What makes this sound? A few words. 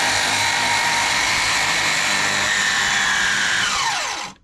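circular saw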